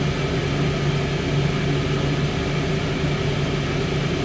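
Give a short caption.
Tower air fryer running while it cooks: its fan gives a steady, even hum with a low drone.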